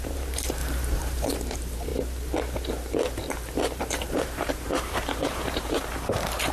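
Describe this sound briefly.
Close-miked chewing of food.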